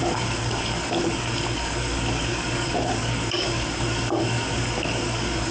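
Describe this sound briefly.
Sweet-and-sour sauce simmering in a pan while a wooden spatula stirs it, with a few light knocks of the spatula against the pan. A faint steady hum runs underneath.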